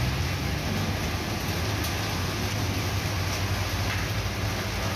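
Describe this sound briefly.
Heavy rain coming down hard, a steady dense hiss with a low rumble underneath.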